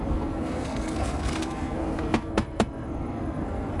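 Road and engine noise inside a moving car's cabin: a steady low rumble with a faint steady hum. Three short clicks or taps come a little past halfway.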